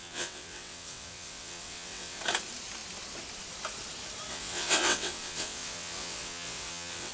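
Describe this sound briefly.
Scattered clicks and knocks of a hard plastic Robotech Battle Pod toy being handled and stood up on a wooden deck.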